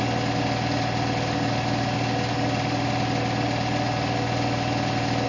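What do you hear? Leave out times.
Beko WTK104121W front-loading washing machine on its 1200 rpm final spin, the drum spinning at a constant high speed with a steady motor hum and whir.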